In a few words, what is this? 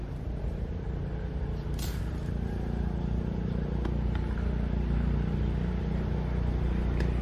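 rumble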